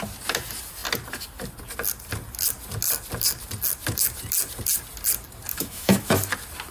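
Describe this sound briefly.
Socket ratchet working the nut of a car battery's positive terminal clamp loose.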